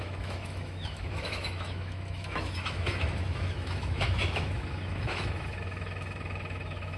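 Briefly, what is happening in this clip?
High-reach demolition excavator's diesel engine running steadily while its jaws crunch and tear at the concrete and steel of the building's top floor.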